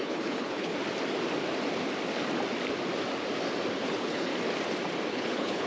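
Fast river water rushing steadily past a rock at the bank, the river running high after rain.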